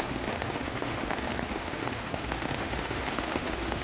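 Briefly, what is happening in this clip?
Heavy rain falling steadily as a dense, even hiss, with many sharp ticks from nearby drops hitting hard surfaces.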